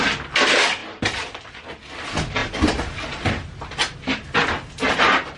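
Aluminium scoop shovel scraping and scooping gravel and dirt off the floor, a rough scrape every second or so.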